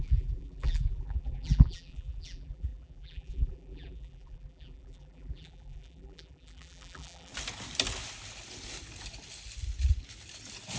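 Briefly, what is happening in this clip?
African elephant browsing a small tree with its trunk: scattered snaps and rustles of leaves and twigs being pulled.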